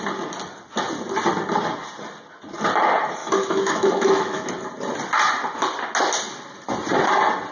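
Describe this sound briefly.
Plastic bottle crackling and clattering in irregular bursts as a Rottweiler puppy chews it and pushes it across a hardwood floor, with short pauses between bursts.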